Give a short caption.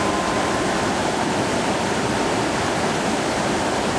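Whitewater rapids of a large river rushing steadily, a constant loud churning of water.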